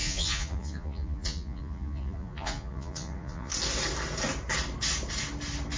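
Mouth sounds of eating a boiled crawfish held at the lips: sucking at the shell, with irregular small clicks and crackles of shell.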